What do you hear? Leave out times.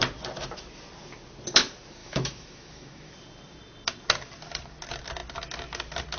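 Small screwdriver clicking and tapping against the plastic LCD bezel of an HP 540 laptop as the rubber screw covers are picked out and the bezel screws are worked loose. It is a long run of irregular small clicks, with a few louder knocks.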